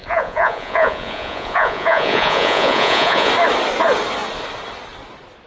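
Small dog barking repeatedly in short yaps, about ten over four seconds, over a rush of noise that swells in the middle and fades away near the end.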